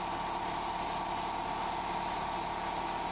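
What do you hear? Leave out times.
Spray-painting equipment running with a steady, loud mechanical drone and no breaks.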